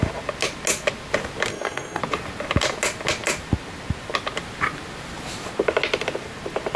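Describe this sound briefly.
Plastic button clicks from an RC transmitter as its menus are worked through. The clicks are scattered and come in small groups.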